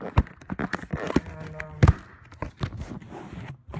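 Close handling noise of rustling and crinkling with irregular sharp clicks and scrapes, as a phone camera and shoe packaging are moved about. A short pitched tone, like a squeak or hum, sits about one and a half seconds in.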